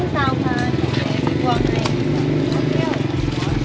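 Voices of people talking over a steady low engine hum, like a small motor running nearby.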